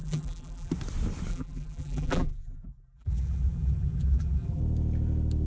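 Nissan Z sports car's V6 engine cutting in abruptly about halfway through and then running at a steady, loud cold idle, just after starting. Before it, an irregular, rougher noise fills the first half.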